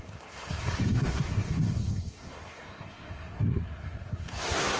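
Small waves lapping at the water's edge, one washing up the beach in a rushing hiss near the end, with gusts of wind buffeting the microphone.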